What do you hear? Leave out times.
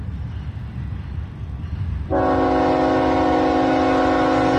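A passing freight train's steady rumble, cut off suddenly.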